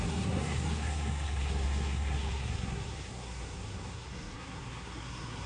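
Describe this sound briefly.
Diesel truck engine heard from inside the cab as the truck creeps forward in stop-and-go traffic.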